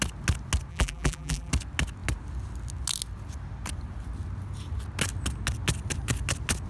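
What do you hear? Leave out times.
A wooden stick jabbing at hard clay and rock to dig out a half-buried geode.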